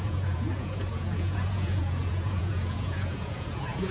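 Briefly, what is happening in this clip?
Steady, high-pitched chorus of insects buzzing in the trees, over a low steady hum.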